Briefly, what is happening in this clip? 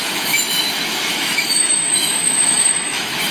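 New York City subway train rolling slowly past, a continuous rumble of steel wheels on rail.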